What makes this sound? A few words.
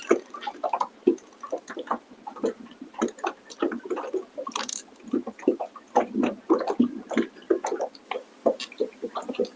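clicks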